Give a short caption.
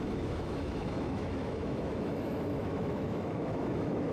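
A Renfe Cercanías electric commuter train pulls out along a tightly curved platform. The motor whine rises in pitch as it gathers speed, and the wheels squeal high on the sharp curve.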